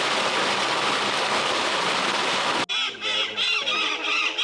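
Water pouring down a waterfall in a steady rush, cut off suddenly about three seconds in. Then a quick run of repeated bird calls.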